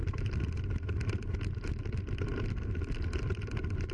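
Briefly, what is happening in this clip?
Steady deep rumble of wind buffeting and tyre noise on a mountain bike's action camera riding a bumpy grassy dirt trail, with many small rattles and knocks from the bumps.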